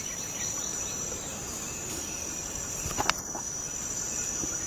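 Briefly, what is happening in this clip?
A steady, high-pitched chorus of forest insects, one continuous shrill buzz.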